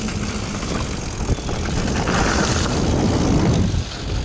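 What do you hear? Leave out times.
Mountain bike riding fast over leaf-covered dirt singletrack: steady wind rush on the microphone and tyre noise, with frequent short clicks and rattles from the bike over bumps.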